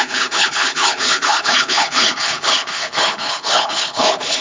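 A fine-bladed hand saw cutting through a thin wooden strip in quick, even back-and-forth strokes, about five a second.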